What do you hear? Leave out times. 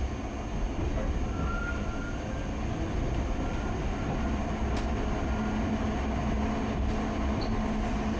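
London Underground Piccadilly line 1973 Tube Stock train running, heard from inside the carriage: a steady rumble of wheels on track and running gear.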